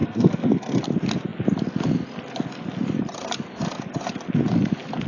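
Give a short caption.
Wheels rolling over a rough asphalt road: an uneven rumble that swells and fades, with scattered sharp clicks.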